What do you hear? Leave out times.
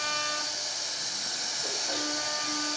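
CNC router spindle carving a wooden door panel, running with a steady high whine of cutting.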